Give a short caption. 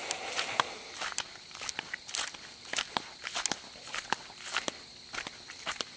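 Footsteps of a person walking at an uneven pace, with a faint steady high tone underneath.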